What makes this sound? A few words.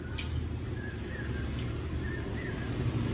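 vehicle engine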